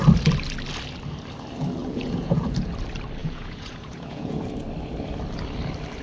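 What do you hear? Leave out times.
A fishing kayak at sea while a hooked fish is being brought up: irregular knocks and handling noises against the hull over wind and water noise.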